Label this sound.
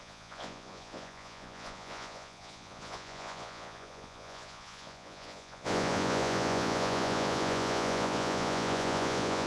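whitewater rapids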